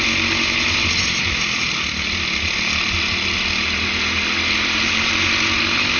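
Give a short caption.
An engine running steadily at a constant speed.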